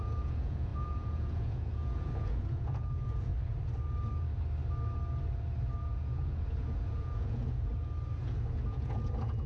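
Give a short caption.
Cat 304E2 mini excavator's diesel engine running steadily while digging, heard from inside the cab.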